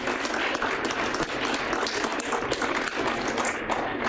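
Audience applauding: steady, dense clapping from many hands.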